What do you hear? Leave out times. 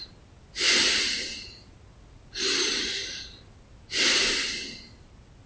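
A man breathing slowly and steadily through his nose while at rest.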